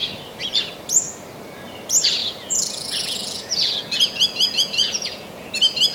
Many birds today, Zoom H6 + Rode NTG4+